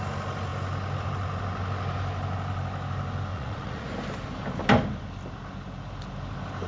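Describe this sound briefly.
A 2006 John Deere 120C excavator's four-cylinder diesel engine runs steadily while its hydraulics swing the upper structure and work the boom.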